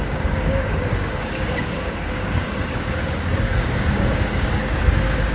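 Open-air ambience: a steady low rumble with a faint, wavering hum above it, while the congregation is silent in prostration.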